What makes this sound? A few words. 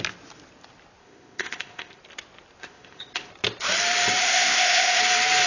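power drill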